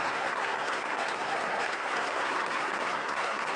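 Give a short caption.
Large audience applauding, a dense, steady clapping of many hands.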